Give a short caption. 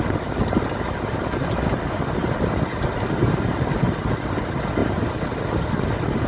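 Hyundai Tucson idling with the air conditioning running, a steady low noise heard from inside the cabin.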